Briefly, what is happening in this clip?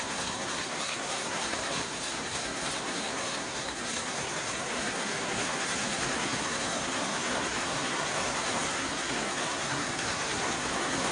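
Burmeister & Wain seven-cylinder two-stroke marine diesel engine running steadily, heard close to its exhaust valve gear: a loud, even din with a fast, regular clatter.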